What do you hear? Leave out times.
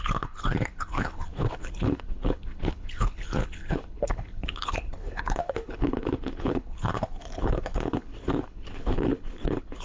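Hard frozen ice being bitten and chewed: a dense, continuous run of sharp crunches and cracks.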